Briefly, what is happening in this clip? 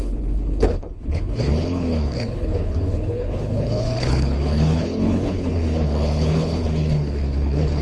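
Audi Sport Quattro S1 rally car's turbocharged five-cylinder engine, heard from inside the cockpit, revving up and dropping back again and again under hard acceleration and lift-off.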